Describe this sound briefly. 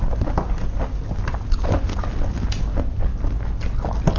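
Close-up crunchy chewing of crispy fried shredded fish.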